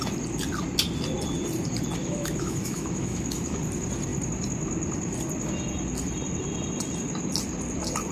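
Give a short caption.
Close-miked chewing and mouth smacking of a person eating rice and chicken curry by hand, with many small wet clicks scattered through. Under it runs a steady low hum and a faint steady high whine.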